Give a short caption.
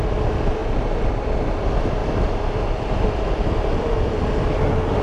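Triumph Tiger Explorer 1200's three-cylinder engine running at road speed, with road and wind noise.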